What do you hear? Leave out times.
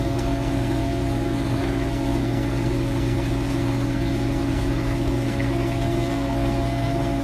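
Aquarium pump running with a steady hum over a constant wash of moving water.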